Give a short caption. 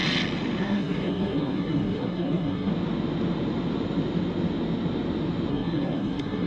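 A steady engine drone runs throughout.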